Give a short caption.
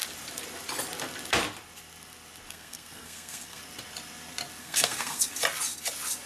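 Israeli couscous toasting in oil in a stainless steel saucepan, sizzling.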